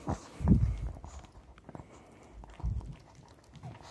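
Small dog licking a man's nose and lips close to the microphone: a string of short wet licks and smacks, with two louder low thumps, about a second in and near three seconds.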